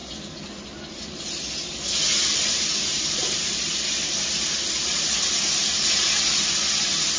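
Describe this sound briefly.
Food frying in a hot pan on the stove.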